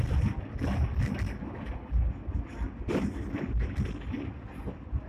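Sixth-generation Hong Kong double-deck tram running along its track, heard from the driver's cab: a loud low rumble of wheels on rails with repeated knocks and rattles, the loudest about a second and three seconds in.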